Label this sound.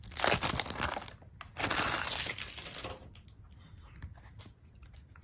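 shrink wrap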